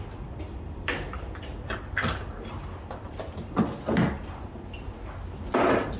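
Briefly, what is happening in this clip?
A handful of separate plastic clicks and knocks as a filter cartridge is unscrewed with a spanner tool and pulled from a reverse-osmosis water purifier.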